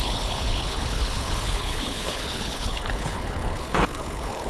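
Wind rushing over the microphone and road-bike tyres rolling on asphalt, a steady noise with a heavy low rumble. A short click about four seconds in.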